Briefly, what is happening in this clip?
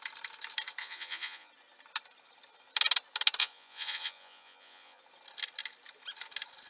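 Hand-tool work on an outboard motor's mounting: irregular bursts of metallic clicking and rattling.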